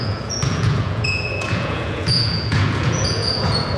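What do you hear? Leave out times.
Basketball bouncing on a hardwood gym floor while players' sneakers squeak in short, high chirps, many times over, all echoing around a large gymnasium.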